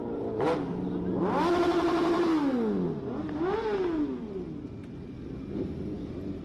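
Sport motorcycle engines revving: a held high rev that falls away about two and a half seconds in, then a quick rise and fall in pitch about a second later, with a sharp crack about half a second in.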